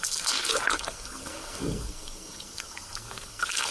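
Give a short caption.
Canoe paddle strokes in lake water: the blade dipping and pulling.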